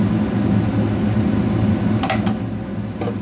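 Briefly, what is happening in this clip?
Steady machine hum from a running kitchen fan or appliance motor.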